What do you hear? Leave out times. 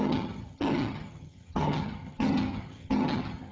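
Heavy pounding on a door: about ten loud bangs at a steady pace, each ringing briefly in the room.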